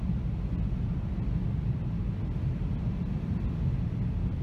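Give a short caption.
VW Golf 7 GTD's 2.0 TDI diesel heard from inside the cabin at high speed, about 160 to 185 km/h: a steady low engine drone mixed with road and wind noise.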